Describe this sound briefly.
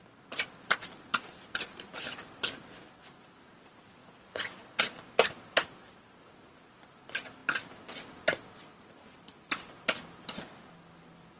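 A deck of tarot cards being shuffled by hand: faint, quick card flicks and slaps in about five short bursts.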